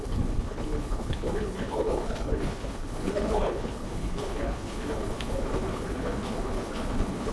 Princes St, Centre, Cork, Ireland - English Market
A coffee and a walk through the English Market on a Bustling Saturday Morning. Market sounds topped off with some spontaneous tin whistling near the end.
9 November 2018